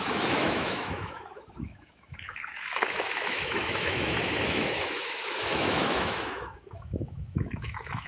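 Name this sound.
sea waves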